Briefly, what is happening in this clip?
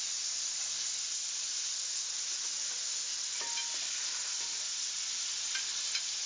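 Standing NSWGR 38 class Pacific steam locomotive 3801 in steam, giving off a steady high hiss of escaping steam.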